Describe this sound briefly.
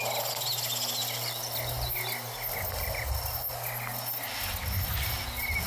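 Insects chirping in a grassy field, with many short repeated chirps and a fast high pulsing trill. A brief low rumble comes just as it begins.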